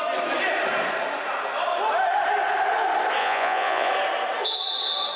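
Futsal play on a wooden sports-hall floor: the ball thudding and bouncing, with players' voices calling out over it. A high, steady tone starts about four and a half seconds in.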